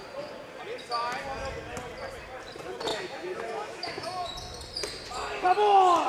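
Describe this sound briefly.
Basketball game sounds on a gym floor: sneakers squeaking, the ball bouncing, and short shouted calls.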